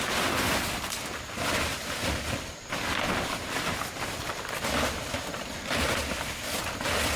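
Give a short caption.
Leaves being gathered and spread by hand over loose earth: irregular rustling and crackling of dry and fresh forest-floor leaves, with sharper crackles here and there.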